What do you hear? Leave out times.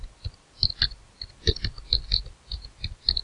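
Computer keyboard typing.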